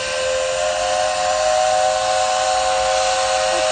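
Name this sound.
steam whistle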